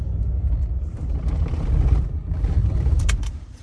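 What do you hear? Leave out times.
Pickup truck driving, heard from inside the cab.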